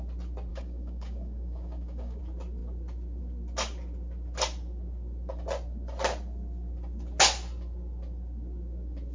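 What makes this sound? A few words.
knocks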